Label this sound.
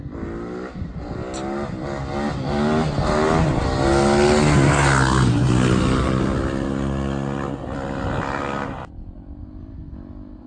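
motocross bike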